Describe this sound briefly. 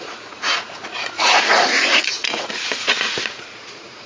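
Handling noise: a few light clicks and taps.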